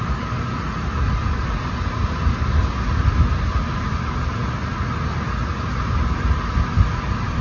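Outdoor ambience: an uneven low rumble, typical of wind buffeting the microphone, over a steady mid-pitched drone.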